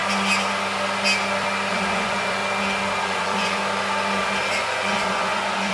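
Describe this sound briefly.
Jomac Try 2712 CNC router running a program: a steady mechanical whir and hum with a constant low tone, broken by occasional sharp clicks.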